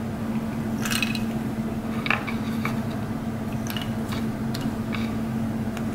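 Soft handling of food on a wooden cutting board, then light clicks of cashews dropped one by one into a small ceramic dish, over a steady low hum.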